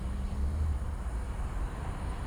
Scheepmakersstraat, Den Haag - gas kasten
hissing from gas cabinets. passing cars and trains. Soundfield Mic (ORTF decode from Bformat) Binckhorst Mapping Project
The Hague Center, The Netherlands